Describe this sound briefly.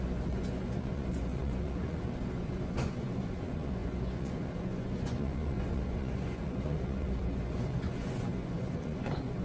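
Steady low mechanical hum of the room's equipment.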